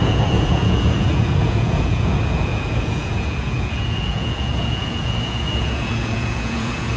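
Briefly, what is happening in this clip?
R160 New York City subway train running: a loud, steady low rumble of wheels on rail.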